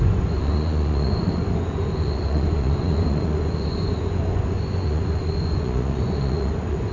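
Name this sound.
insects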